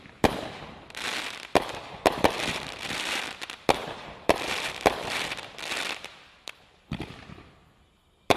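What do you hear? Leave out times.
Brothers 'Wheeler Dealer' 500-gram, 32-shot fireworks cake firing.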